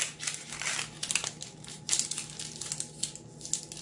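Pleated paper muffin liner being folded in half and pressed flat by hand: irregular crinkling and rustling of the paper.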